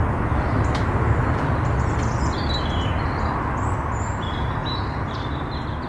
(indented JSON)
{
  "title": "Karatza, Papagos, Greece - birds in the morining after a rainy day",
  "date": "2021-10-15 06:48:00",
  "description": "backyard of house, looking to Ymittos mountain and Attiki highway, recorded with Zoom h4n.",
  "latitude": "37.98",
  "longitude": "23.80",
  "altitude": "265",
  "timezone": "Europe/Athens"
}